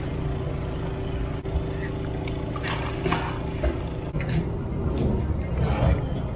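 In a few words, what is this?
children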